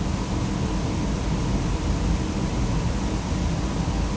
Ambient Tone
Ambient room or building tone.
ambiance, ambience, ambient, atmo, atmos, atmosphere, background, background-sound, general-noise, hum, indoors, noise, room, room-noise, tone, white-noise